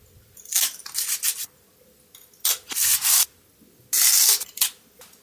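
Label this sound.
clicks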